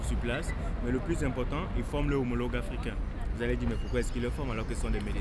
Brussels, Rue Haute, people gathering money for Medecins sans vacances
Bruxelles, rue Haute, récolte de fonds pour Médecins sans vacances.
Brussels, Belgium, March 2011